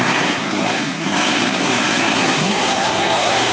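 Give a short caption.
Off-road dirt bike engines revving up and down on the throttle, more than one at a time.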